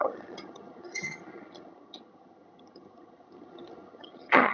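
Light clicks and taps of hands scooping ground ginger, chilli and garlic paste out of a stone mortar and handling a plastic spice jar, with one louder, brief noisy rustle near the end.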